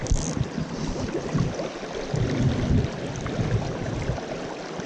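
Fast, high creek water rushing steadily over a riffle, with a few low bumps in the first three seconds.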